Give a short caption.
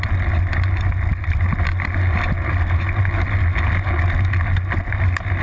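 Mountain bike ridden fast over a rough, overgrown trail, heard from a seatpost-mounted action camera: a steady low rumble of wind and vibration on the microphone, with frequent clicks and rattles from the bike and the camera mount and tall grass brushing past.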